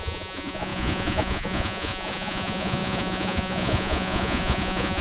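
Steady roar of Niagara Falls: a dense, even rush of water noise with a heavy low rumble, growing louder about a second in.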